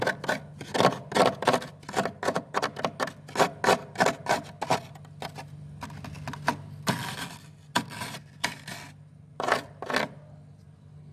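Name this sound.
frost scraping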